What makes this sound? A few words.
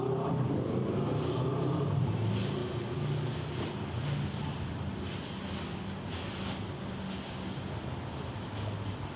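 vehicle engine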